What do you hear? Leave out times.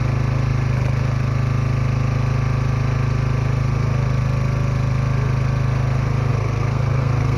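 Small gasoline engine of a log splitter running steadily throughout, its pitch shifting slightly a few times.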